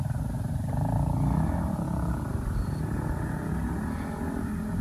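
Distant engine running: a steady, rough low drone with a faint, buzzy upper tone that swells about half a second in.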